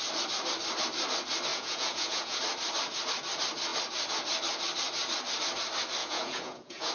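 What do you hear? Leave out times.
Body filler on a steel truck panel being hand-sanded in fast, even back-and-forth strokes.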